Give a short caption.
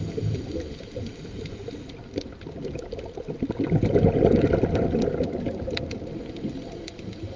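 Underwater water noise picked up through an underwater camera.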